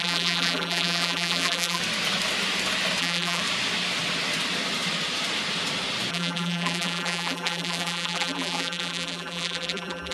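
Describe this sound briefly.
Several model trains running on a layout.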